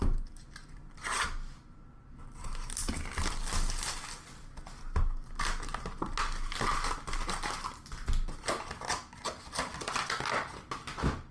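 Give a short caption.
Hockey card pack wrappers being torn open and crinkled by hand, in irregular rustling bursts.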